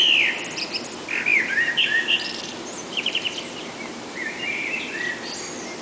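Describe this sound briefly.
Several songbirds singing a dawn chorus, short varied phrases overlapping one another, over a steady low background noise.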